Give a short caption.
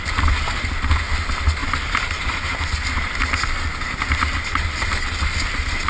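Bicycle riding over snow and leaves on a forest trail: a steady low rumble with many irregular clicks and rattles from the bike, plus a faint steady high tone.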